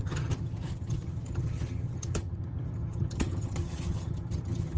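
Clear plastic wrap being peeled and crinkled off a boxed laptop, rustling, with a few sharp ticks and taps, the sharpest about two and a half seconds in, over a low steady hum.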